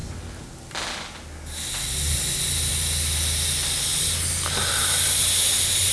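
A heated aluminum fingerboard iron set down on a wet rag on a guitar fretboard, the water hissing into steam; a short rustle of the rag about half a second in, then a steady hiss from about one and a half seconds in. The steam and heat are softening old hide glue so that the fingerboard can be lifted off the neck.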